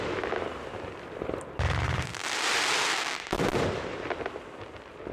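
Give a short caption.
Evolution Fireworks 'The Branco' W-fan compound firework battery firing volley after volley of shots.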